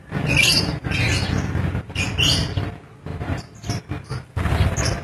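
Lovebirds chirping: short, high calls coming in scattered bursts, over a low background rumble.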